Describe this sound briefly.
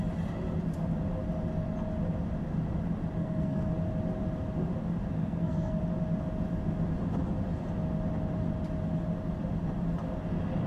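Keihan 7200 series electric train running at speed, heard from inside the car: a steady rumble of wheels on rail with scattered sharp clicks of wheels crossing rail joints, and a thin steady whine above the rumble.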